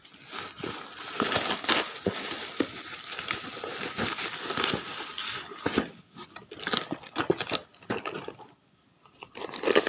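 Plastic packaging crinkling and rustling as a cardboard box is handled and unwrapped, with scattered tearing and small knocks of cardboard. The rustling pauses briefly near the end, then comes back in a short burst.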